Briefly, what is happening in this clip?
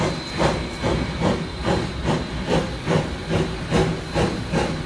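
Steam locomotive VC2 under way.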